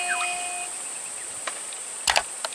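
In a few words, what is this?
knock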